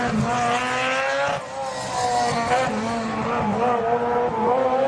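Race car engine accelerating hard uphill, its note climbing steadily in pitch, with a brief drop about one and a half seconds in at a gear change before it climbs again.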